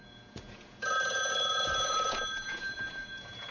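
Landline desk telephone's bell ringing once for just over a second, about a second in, then dying away. A couple of faint knocks come before it.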